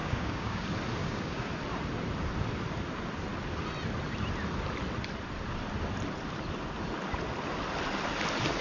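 Small waves washing steadily onto a soft sand beach, with one wave breaking a little louder near the end.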